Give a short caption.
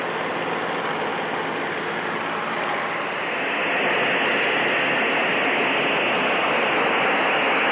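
Curtiss P-40 fighter's V-12 piston engine and rushing airflow heard from inside the cockpit, running hard through the takeoff run and climb.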